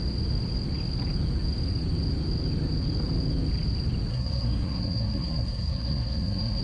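Insects trilling steadily on one high pitch, over a faint low rumble.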